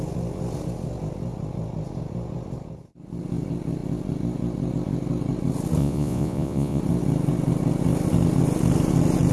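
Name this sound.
lawn mower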